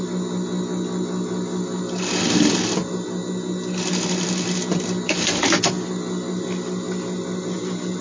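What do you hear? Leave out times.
Industrial lockstitch sewing machine sewing denim, its motor humming steadily throughout.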